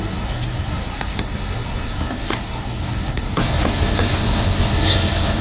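Downy woodpecker pecking at a caged suet cake: irregular sharp taps of its bill, coming faster about three and a half seconds in.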